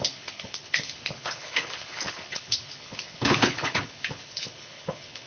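Hot coconut oil sizzling in a kadai as a tempering of mustard seeds, cumin, fenugreek and broken dry red chillies fries, with many scattered crackles and pops. A louder burst of sizzle comes a little past halfway through.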